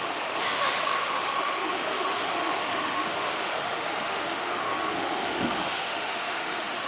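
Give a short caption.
A 1953 Convair CV-340's two Pratt & Whitney R-2800 radial piston engines running at low power, propellers turning, as the airliner rolls out along the runway after landing: a steady drone with a thin steady whine.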